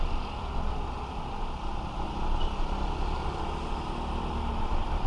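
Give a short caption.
Motorcycle riding noise: a steady low rumble of wind on the camera microphone over engine and traffic noise, swelling a little now and then.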